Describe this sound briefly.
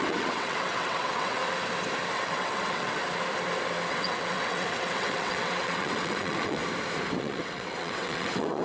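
Kubota DC105X rice combine harvester running steadily while cutting and threshing.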